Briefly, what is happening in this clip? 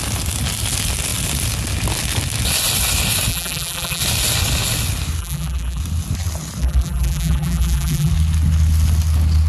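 Beef burger patties sizzling on a hot stone slab over an open wood fire, with the fire crackling.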